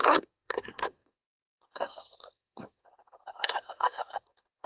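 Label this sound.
coffee bag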